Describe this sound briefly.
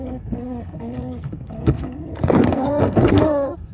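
A juvenile gray squirrel caught in a wire cage trap gives a series of short, high squealing calls.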